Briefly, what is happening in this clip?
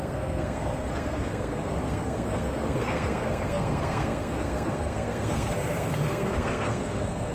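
Steady low rumble of a moving walkway carrying passengers along an underground corridor.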